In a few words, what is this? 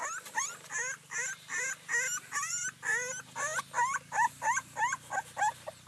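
puppy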